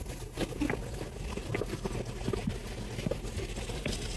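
Footsteps going down concrete steps: a series of faint, irregular taps.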